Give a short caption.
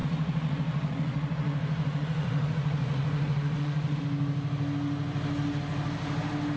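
Diesel locomotive engine working hard under power.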